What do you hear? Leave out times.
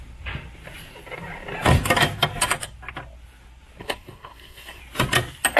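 Scattered clicks and taps of hand and tool work on the brake pipe union nuts at the brake master cylinder.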